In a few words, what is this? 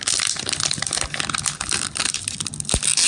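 foil wrapper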